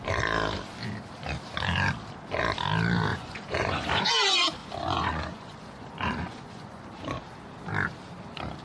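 A pig grunting and squealing in a quick series of calls, with one loud squeal falling in pitch about four seconds in, then fainter, sparser grunts.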